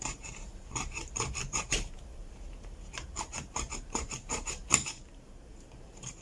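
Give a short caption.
Metal scraper tool scratching hardened LCD adhesive off a phone's metal midframe in quick repeated strokes, with a few sharper clicks. This is the old screen glue being cleaned off so the new LCD can seat.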